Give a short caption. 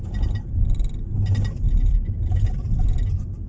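Car road noise heard from inside the cabin while driving: a steady low rumble of tyres and engine.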